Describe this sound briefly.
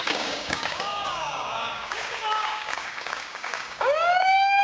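Skateboard on a concrete floor.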